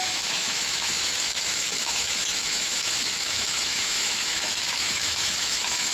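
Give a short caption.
Bitter gourd pieces sizzling as they fry in hot oil in a steel pan, a steady hiss.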